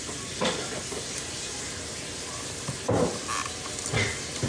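A hand tool and stiff aluminum wires being handled in a wall electrical box: a few short knocks and scrapes, the loudest about three seconds in, over a steady hiss.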